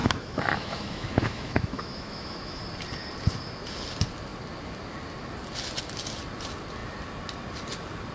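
Dry leaf litter crackling and rustling in short irregular bursts as a solitary tinamou (macuco) walks on the forest floor, busiest in the first two seconds. A steady high insect tone carries on behind.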